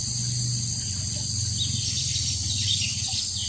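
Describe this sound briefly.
Steady high drone of insects.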